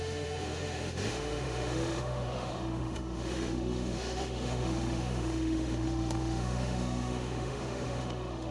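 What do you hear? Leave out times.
Vermeer mini skid steer engine running under load as the machine drives and works its hydraulic grapple.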